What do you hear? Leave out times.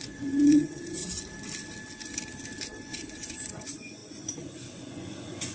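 Thin TPU plastic film crinkling faintly, with scattered small clicks, as it is handled and fed under a rotary ultrasonic sealing horn.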